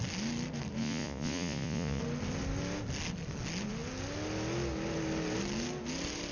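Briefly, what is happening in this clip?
V8 demolition derby car's engine, heard from cameras mounted on the car, revving up and falling back again and again as it drives, with frequent knocks and rattles.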